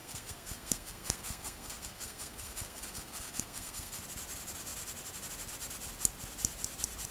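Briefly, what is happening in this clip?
Cake flour and cocoa powder sifted through a fine metal mesh sieve.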